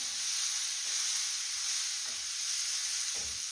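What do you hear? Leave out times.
Dried omena (silver fish) sizzling as it fries in a pan with cooked tomatoes and spices, stirred with a wooden spoon that knocks and scrapes against the pan now and then.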